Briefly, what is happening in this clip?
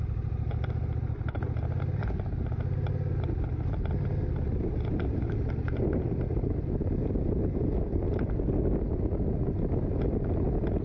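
Motorcycle engine running as the bike rides along at about 45 km/h, with wind noise on the microphone.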